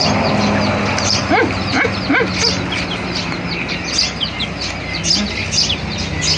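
Baby macaque squealing in short rising cries, four loud ones close together about one and a half seconds in, amid a scatter of quick high chirps.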